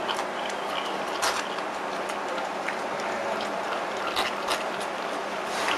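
Tiger cub suckling from a milk bottle: faint, irregular clicks and smacks over a low steady hiss.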